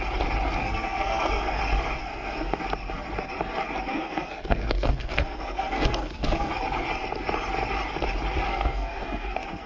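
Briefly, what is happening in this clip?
Mountain bike rolling over a dirt forest trail: tyre noise on the dirt with frequent knocks and rattles of the bike over bumps, and wind rumbling on the microphone.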